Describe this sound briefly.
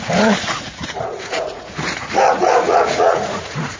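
A dog whining, with low grumbling moans and short yips in several separate calls.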